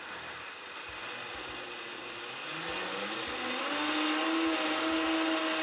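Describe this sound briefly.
Vitamix S30 blender motor starting up and blending a smoothie. The speed is turned up gradually.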